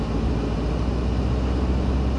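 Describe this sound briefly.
Steady vehicle running noise.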